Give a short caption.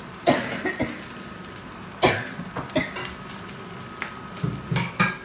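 Steady sizzle of eggs frying in a pan on an electric stove, with a handful of sharp clinks and knocks of pans and utensils scattered through it.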